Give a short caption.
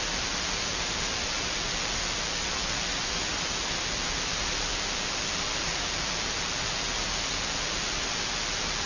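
Steady hiss of the recording's own noise floor, brightest in the treble.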